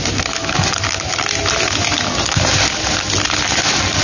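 Plastic packet of instant yeast crinkling and crackling as it is squeezed and shaken out over flour in a glass bowl, with many quick crackles throughout.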